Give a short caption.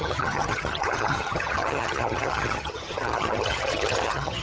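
Water splashing and lapping in irregular small splashes as two chow chows paddle through shallow sea water close by.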